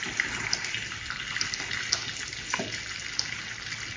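Hot water pouring steadily from a water dispenser's spout into a small metal frying pan.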